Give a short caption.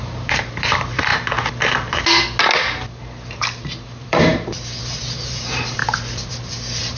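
Scattered clicks and knocks as skin-care containers, a jar and a squeeze tube, are handled at a bathroom sink.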